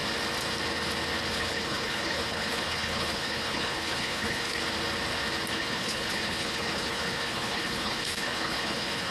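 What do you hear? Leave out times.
Steady room hum from a running appliance, holding a few constant tones, with a few faint clicks and rustles as paper petals are handled.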